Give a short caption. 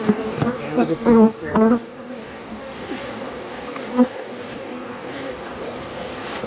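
Honeybees buzzing in flight around the hive.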